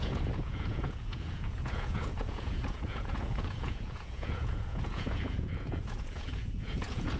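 Wind buffeting the camera's microphone over a mountain bike rolling fast down loose rock, with frequent small knocks and rattles from the tyres and bike over the rough ground.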